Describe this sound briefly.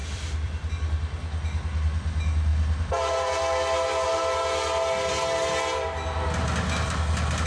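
CSX freight train's diesel locomotive horn sounding repeated chord blasts as the train approaches: a long, a long, a short and a long, the pattern blown for a grade crossing.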